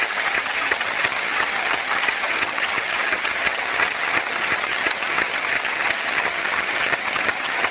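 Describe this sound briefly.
Large stadium crowd applauding, a dense, steady wash of many thousands of hands clapping that holds evenly throughout.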